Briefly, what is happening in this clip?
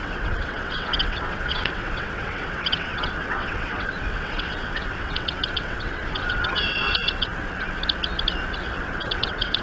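Birds chirping.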